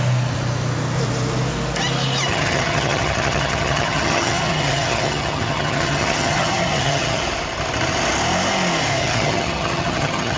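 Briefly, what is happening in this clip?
Ducati Scrambler Sixty2's air-cooled L-twin running through its stock exhaust.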